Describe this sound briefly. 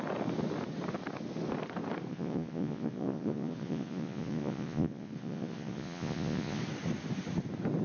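Rough sea surging and waves breaking against rocks and a stone sea wall, a continuous loud rushing wash. Gusty wind buffets the microphone.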